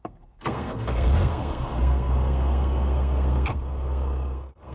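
Fendt Farmer 311 LSA Turbomatik tractor's diesel engine starting: a click, then the engine catches about two-thirds of a second in and runs on steadily with a deep hum and a couple of sharp clanks. The sound drops out abruptly near the end.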